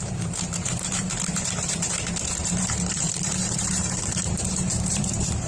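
Foil seasoning sachet crinkling in the hand as the powder is shaken and tapped out of it: a quick run of small crackles. A steady low hum sounds underneath.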